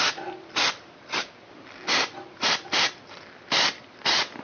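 Aerosol can of solvent sprayed in eight short hissing bursts, each about a fifth of a second long, with brief pauses between.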